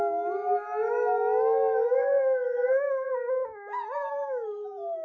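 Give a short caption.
Several Alaskan Malamutes howling together: long, overlapping howls that glide up and down in pitch.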